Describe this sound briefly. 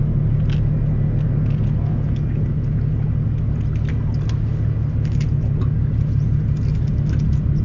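Boat's outboard motor idling: a steady low rumble with a fast, even pulse, with a few faint light ticks over it.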